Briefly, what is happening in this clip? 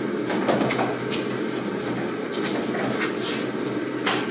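A chef's knife knocks irregularly on a plastic cutting board as raw skinned stingray wing is sliced into thin strips. A steady low hum runs underneath.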